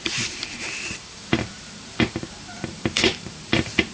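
Hands wiping a camera lens dry with a microfibre cleaning cloth: a faint rubbing in the first second, then about six sharp clicks and taps as fingers and cloth work over the lens and camera body.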